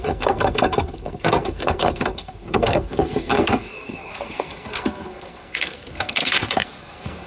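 A fast run of sharp clicks and taps for about four seconds, then quieter, and a short cluster of louder knocks around six and a half seconds in.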